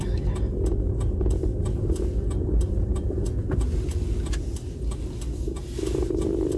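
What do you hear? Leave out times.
Car engine and tyre rumble heard from inside the cabin while driving, a steady low drone.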